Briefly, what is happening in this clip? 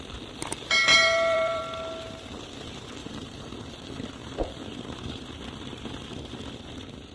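Steady rush of water pouring from the outlet pipe of a 24 V DC solar submersible pump and splashing onto grass; the pump is delivering pressure.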